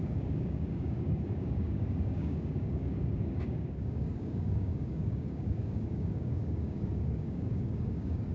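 Steady low cabin rumble of a Boeing 787-8 airliner in cruise, with airflow noise and its Rolls-Royce Trent 1000 engines heard from a window seat.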